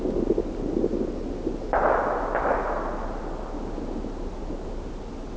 path of seasons, late december meadow, piramida - snow, moonlight
31 December, 21:25